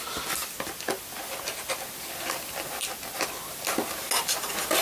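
Hands handling a small cardboard game box on a wooden tabletop: faint, scattered clicks and taps of cardboard and fingers, spread irregularly through a quiet background.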